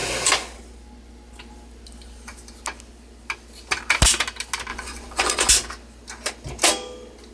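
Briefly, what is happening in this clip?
Kodak Carousel 5600 slide projector's cooling fan running steadily.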